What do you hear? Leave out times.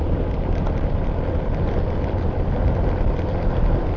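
Engine of a moving motor vehicle running on the road, with steady wind and road noise on the microphone.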